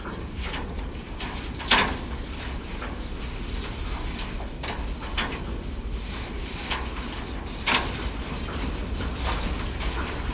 4 channel contact microphone recording of a soccer field safety net. Irregular impact of the wind moves the net and it's support poles, resulting in rustling and metallic sounds. Recorded with ZOOM H5.
22 April, 16:20